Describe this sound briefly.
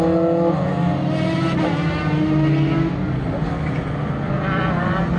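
Racing cars' engines lapping a circuit, the note repeatedly falling and rising as the cars brake, shift and accelerate through corners.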